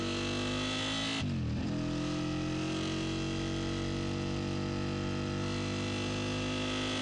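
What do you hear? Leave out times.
Aprilia sport bike's engine at full throttle, heard from onboard.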